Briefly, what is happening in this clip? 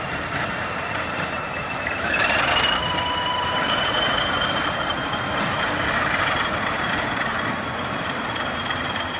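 Diesel switcher locomotive rolling along the track, its wheels squealing against the rails in long, high, slightly wavering tones over a steady rumble.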